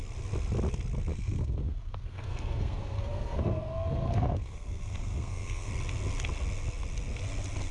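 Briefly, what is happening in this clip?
Electric mountain bike riding over a dirt trail: heavy wind rumble on the bike-mounted camera's microphone, with a thin motor whine that rises and falls in pitch and cuts in and out, and knocks and rattles from the knobby tyres and frame over the rough ground.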